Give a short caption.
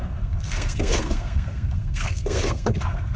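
Cast net being worked over water hyacinth.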